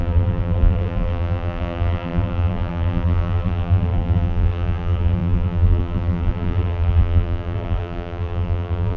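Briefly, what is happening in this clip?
An Airbus A380's four Rolls-Royce Trent 900 turbofans at takeoff thrust as the jet rolls down the runway.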